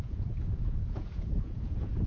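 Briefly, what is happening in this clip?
Steady low wind buffeting on the microphone, over water rushing and slapping against the hull of a small sailing dinghy under way.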